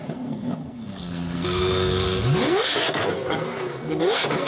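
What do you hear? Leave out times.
Lamborghini Aventador SVJ's naturally aspirated V12 idling.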